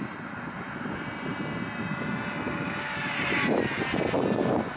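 Electric motor and propeller of a Pirawing RC flying wing whining as it flies past, growing louder and then dropping in pitch about three and a half seconds in as it goes by overhead. Uneven rumbling on the microphone follows near the end.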